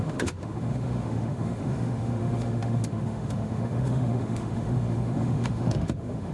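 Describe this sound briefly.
A boat's motor idling steadily with a low hum.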